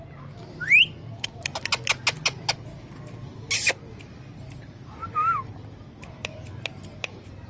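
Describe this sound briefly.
Indian ringneck parakeet calling: sharp squawks here and there, short rising whistles, and two quick runs of rapid clicking chirps.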